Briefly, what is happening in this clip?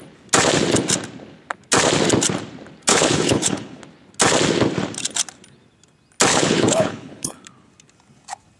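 .303 Lee-Enfield bolt-action rifle fired rapidly.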